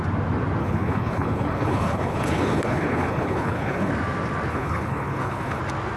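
Steady outdoor city ambience: a low rumble of traffic mixed with wind, with one short sharp click about two and a half seconds in.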